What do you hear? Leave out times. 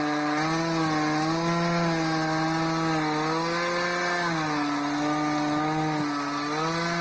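Radio-controlled aerobatic model airplane's engine buzzing overhead, its pitch swinging up and down again and again as the plane manoeuvres.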